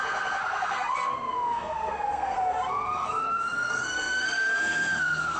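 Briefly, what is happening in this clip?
Police vehicle sirens from two responding police vehicles, one a Mercedes-Benz Sprinter van.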